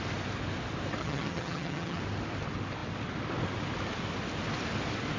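Steady wind rumbling on the microphone, mixed with the wash of sea waves.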